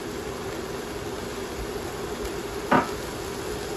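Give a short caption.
Thin pork chops sizzling steadily in a hot, oiled cast iron skillet, with a faint steady hum underneath.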